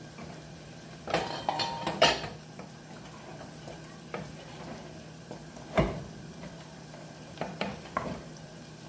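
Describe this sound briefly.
Sliced peppers and tomatoes sizzling in an aluminium pot.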